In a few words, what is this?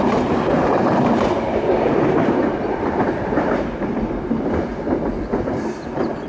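train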